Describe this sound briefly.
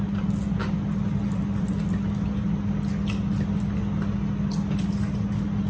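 Close-up eating sounds: soft chewing, mouth smacks and small clicks of people eating fried chicken, over a steady low hum.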